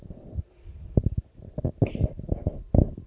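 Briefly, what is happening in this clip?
Handheld microphone handling noise: irregular low thumps and rumbles as the mic is moved and rubbed.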